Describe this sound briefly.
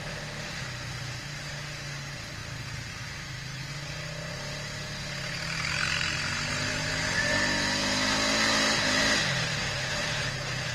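Quad bike (ATV) engine running along a dirt trail, its pitch rising and falling with the throttle, over a steady rush of wind and trail noise.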